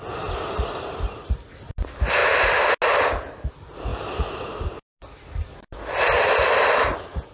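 A woman breathing in time with Pilates leg lifts: two long, loud exhalations about two and six seconds in, with quieter inhalations between, exhaling on each lift.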